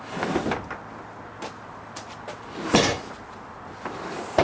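Plastic kayak hull knocking and scraping as it is pushed into a pickup bed and lifted onto another kayak: three dull knocks with short scrapes, the loudest about three seconds in.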